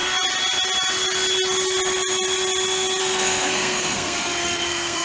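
Small electric motor of a homemade window-climbing robot running at speed: a loud, steady high whine, with scattered small clicks.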